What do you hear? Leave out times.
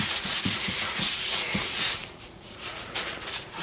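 A cloth rubbed along a wooden table leg and apron, wiping on polyurethane finish.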